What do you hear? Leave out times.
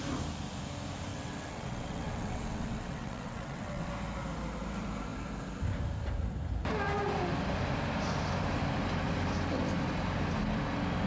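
Diesel engines of a wheel loader and tractors working a maize silage clamp, running steadily.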